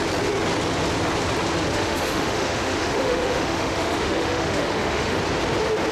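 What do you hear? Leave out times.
Freight train of covered hopper cars rolling past close by: a steady rumble and rattle of steel wheels on rail, with occasional clicks.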